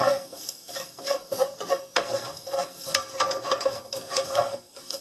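Wooden spatula stirring and scraping quickly around a nonstick pot, with chopped garlic and green onions sizzling in a bacon-fat and flour roux.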